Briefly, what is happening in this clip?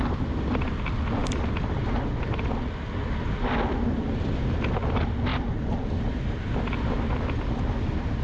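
Wind buffeting an action camera's microphone while a mountain bike is ridden, over a steady rumble of tyres on the road. Scattered clicks and rattles come from the bike.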